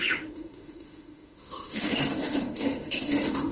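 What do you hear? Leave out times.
Budgerigars courtship-feeding.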